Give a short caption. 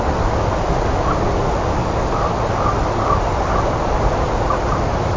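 Steady low rumbling wind noise on the microphone across open lake ice, with a few faint short chirps scattered through it.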